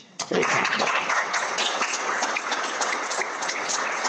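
Audience applauding, starting about half a second in and keeping up a steady clatter of many hands.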